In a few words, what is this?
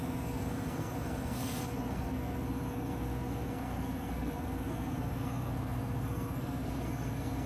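diesel locomotive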